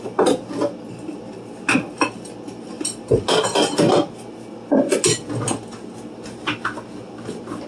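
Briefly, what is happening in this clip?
Household items (bottles, cans, plastic baskets) knocking and clattering as they are set back on the shelves of an under-sink cabinet.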